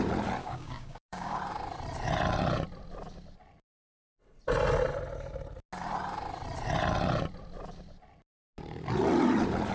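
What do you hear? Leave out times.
Tiger roaring: about five separate roars, each cut off abruptly into silence before the next.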